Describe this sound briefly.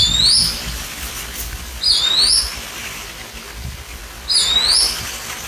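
A bird calling faintly.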